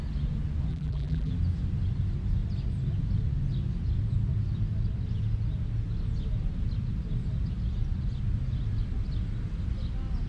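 Outdoor park ambience: a steady low rumble with many faint, brief bird chirps scattered throughout.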